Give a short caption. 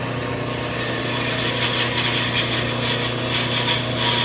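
Band saw motor running with a steady low hum.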